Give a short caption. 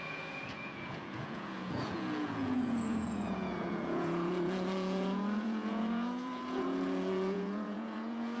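Lamborghini Huracán GT3 EVO2 race cars' naturally aspirated V10 engines running hard past the track, the pitch dropping in quick downshift steps under braking several times and rising again as they accelerate away.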